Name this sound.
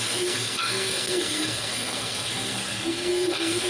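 hiss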